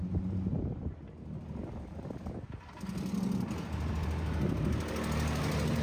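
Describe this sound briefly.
Heavy truck's diesel engine running steadily.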